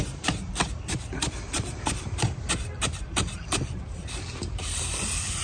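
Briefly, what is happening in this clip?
Steel trowel scraping and packing damp, gritty cement mix into a bowl mould. Rasping scrapes are broken by sharp clicks and taps of the blade.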